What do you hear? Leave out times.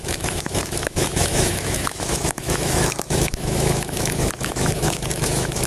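Rain and wind hitting the microphone of a handlebar-mounted camera on a moving motorcycle: a dense, steady crackle, with the motorcycle's engine faintly underneath.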